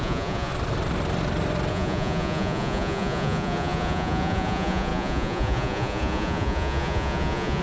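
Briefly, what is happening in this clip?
Go-kart engine running hard on track, its pitch rising and falling again and again as the kart accelerates and slows, over a heavy low rumble.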